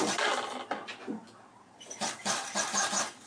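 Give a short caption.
Sewing machine stitching lace onto a kurti panel, running in short stop-start bursts as the fabric is fed through.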